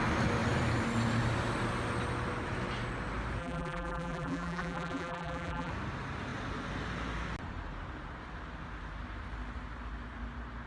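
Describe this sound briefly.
Outdoor noise with road traffic passing, swelling and fading. The sound changes abruptly several times where the shots are cut together.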